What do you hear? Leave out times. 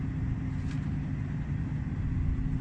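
An engine idling steadily, a low even drone with a steady hum.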